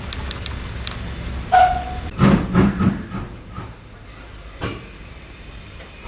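Steam locomotive standing and hissing steam, over a steady low rumble. A few sharp clicks come early, a short high note about one and a half seconds in, then a cluster of loud bursts around two and a half seconds in.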